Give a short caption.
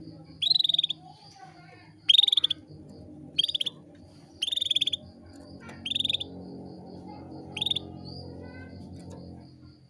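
Female canary calling.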